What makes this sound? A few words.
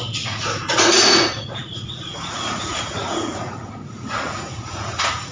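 sticker application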